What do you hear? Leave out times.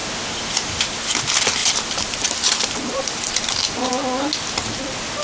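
Two ferrets wrestling in play.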